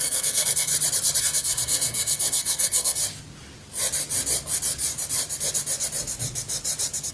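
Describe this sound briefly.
Watercolour pencil shading on paper: faint, rapid back-and-forth hatching strokes filling in a dark area, pausing briefly a few times.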